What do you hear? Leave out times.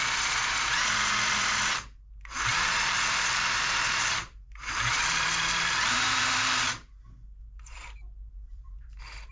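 Motor of a Bosch GST 18V-LI cordless jigsaw.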